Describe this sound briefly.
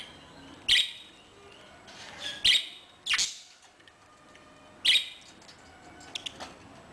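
Budgerigars giving short, sharp chirps: about six loud calls at irregular intervals.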